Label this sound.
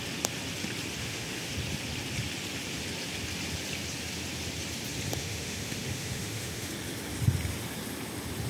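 rain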